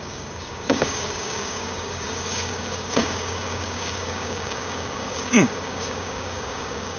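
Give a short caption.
Honeybees buzzing steadily around an open Langstroth hive, with a handful of sharp wooden knocks as hive boards and boxes are handled and set down.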